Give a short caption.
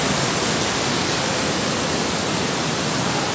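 Steady rush of water in a spa pool: stainless-steel cascade spouts pouring into the pool and jets churning the water.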